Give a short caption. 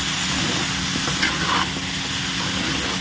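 Spatula stirring chunks of pumpkin, radish and chickpeas around a kadhai.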